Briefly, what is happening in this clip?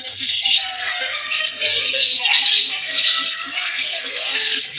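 Many caged birds chirping and chattering together in a dense chorus, with a rapid, even low pulsing underneath.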